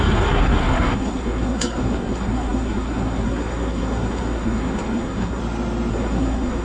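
A spoon clinks once on a ceramic soup bowl about two seconds in, with a few faint taps of utensils later, over a steady low hum. A rushing hiss stops abruptly about a second in.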